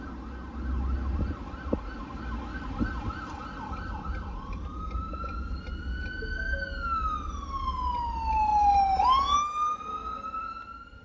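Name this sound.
siren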